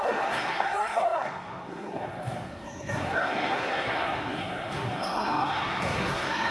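A basketball bouncing on a hardwood gym floor amid sneaker squeaks and children's voices calling out, all echoing in a large hall.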